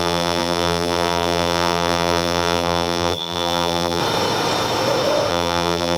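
CNC router spindle running steadily while it drills locating pinholes into an MDF board. There is a brief break a little past halfway.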